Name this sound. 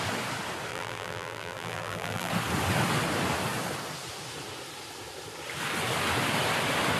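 ocean waves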